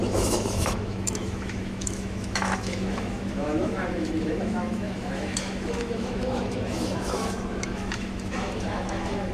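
Chopsticks and spoons clinking now and then against ceramic bowls during a meal, over a steady low hum and faint background voices.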